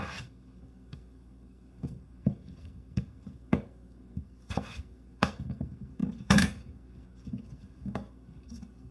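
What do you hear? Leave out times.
Kitchen knife cutting russet potatoes into fries on a wooden cutting board: an uneven run of sharp knocks as the blade goes through and hits the board.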